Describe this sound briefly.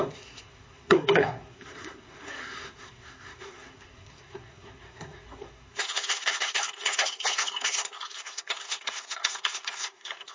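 Hand woodworking tools on softwood, in several short cuts.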